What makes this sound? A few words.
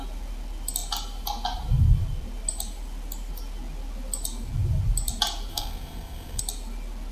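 computer mouse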